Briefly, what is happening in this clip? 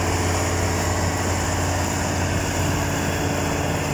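Diesel engine of an ACO articulated four-wheel-drive tractor running steadily under load as it pulls a planter, a constant low engine hum that holds the same pitch throughout.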